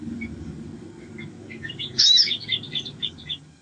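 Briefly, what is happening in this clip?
Male olive-backed sunbird singing: bursts of rapid, high twittering trills and sharp repeated chips, separated by short pauses.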